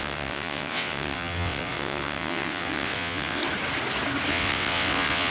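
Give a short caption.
Water running steadily along a shallow irrigation ditch, an even rushing trickle.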